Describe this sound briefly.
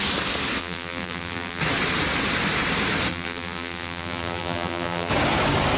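Hot spring water cascading down rocks and pouring from a wooden chute into a pool.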